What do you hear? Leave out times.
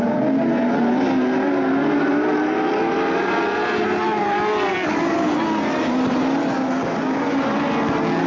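Engines of a pack of Lightning Sprints, small winged dirt-track sprint cars, running together as they lap the oval. Their overlapping engine notes rise and fall in pitch as the cars speed up and slow down.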